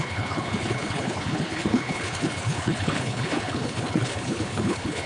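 Air from a submerged aeration hose bubbling up through pond water, a steady low gurgling churn.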